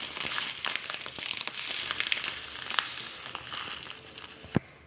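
Pot of mhamsa (berkoukes pasta pearls) cooking in broth, bubbling and sizzling with a dense crackle that slowly fades, then cuts off with a sharp click near the end.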